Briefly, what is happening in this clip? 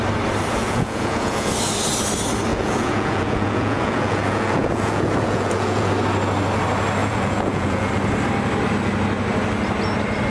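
GWR High Speed Train with Class 43 diesel power cars moving through a station: a steady engine drone over the rumble of the coach wheels on the rails.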